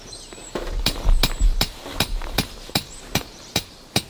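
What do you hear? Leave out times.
Tent pegs being hammered in.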